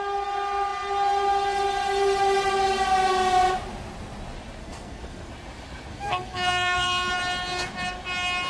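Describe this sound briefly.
Indian Railways WAP-7 electric locomotive sounding its horn in two long blasts.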